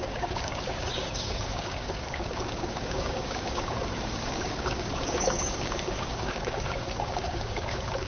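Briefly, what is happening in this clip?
Steady rushing sound of running water, like a stream.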